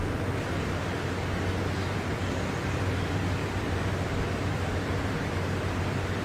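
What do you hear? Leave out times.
Steady room noise: an even hiss with a constant low hum underneath, unchanging throughout.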